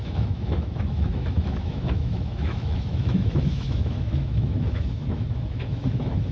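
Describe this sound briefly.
Automatic car wash running: water spray hitting the car and a steady low rumble of wash machinery, heard from inside the car, with scattered clicks and knocks.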